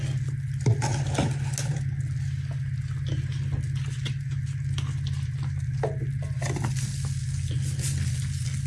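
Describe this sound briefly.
Fine, dense crackling and patter from a sink of foamy disinfectant as scouring powder is shaken onto the soaking sponges.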